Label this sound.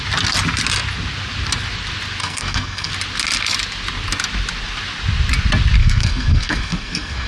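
rattle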